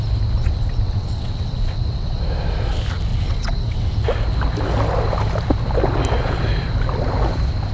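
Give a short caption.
Creek water moving around a small fishing kayak over a steady low rumble, with a faint steady high tone.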